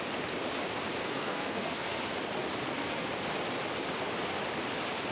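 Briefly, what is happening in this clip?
Steady rush of whitewater: a river rapid pouring over rocks into a foaming hole, unbroken and even throughout.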